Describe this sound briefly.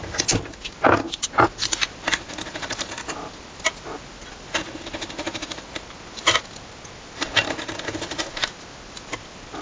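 Metal tools and small engine parts clinking and knocking as an engine is taken apart by hand: scattered sharp clicks with a few louder clanks.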